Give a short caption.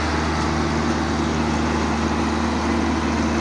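Old diesel farm tractor's engine running steadily and hard under load, a constant low drone, as it hauls a heavily loaded sugarcane trolley.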